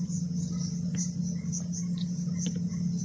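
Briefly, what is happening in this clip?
Crickets chirping steadily over a steady low hum, with faint scattered clicks and taps of a soldering iron and tools on a circuit board.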